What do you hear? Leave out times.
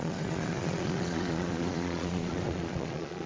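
Steady drone of a vehicle engine with road and tyre noise, heard from inside a moving vehicle on a wet road.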